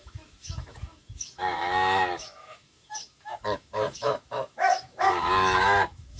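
Kholmogory goose honking: two long calls with a run of short, quick honks between them and another short honk near the end.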